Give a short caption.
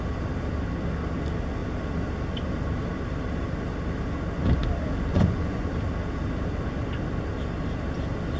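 Steady low outdoor rumble, like distant road traffic.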